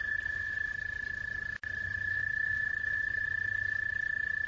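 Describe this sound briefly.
Frogs calling at a backyard pond.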